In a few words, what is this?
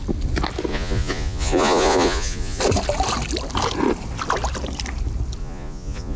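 water splashing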